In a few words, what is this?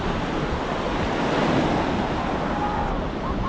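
ocean surf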